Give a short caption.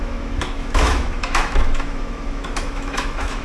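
Hotel room door being handled and shut: a few light clicks.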